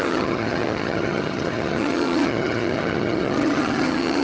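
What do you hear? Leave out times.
Kawasaki KDX200 two-stroke single-cylinder dirt bike engine being ridden.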